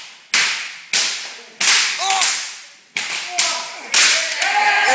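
Jiu-jitsu belts lashing a man's bare back in quick succession: a run of sharp cracks, about one every half second. Loud shouts and yells come between the strokes, building near the end.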